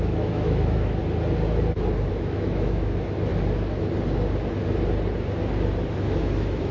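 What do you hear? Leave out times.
A party fishing boat's engine running with a steady low drone, with some wind noise on the microphone.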